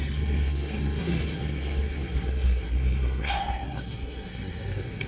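A street cat gives one meow about three and a half seconds in, rising then falling in pitch, over a steady low rumble.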